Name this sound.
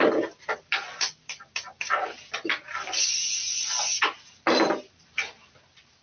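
cleanup clatter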